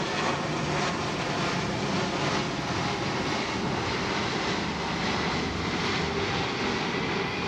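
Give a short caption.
Xian Y-20 transport jet's four turbofan engines in a low fly-by.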